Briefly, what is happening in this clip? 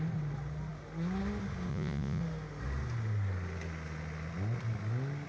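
Car engine revving hard, its pitch climbing and falling again and again as it accelerates, lifts off and shifts gear.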